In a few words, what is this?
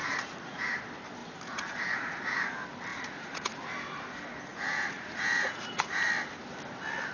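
crow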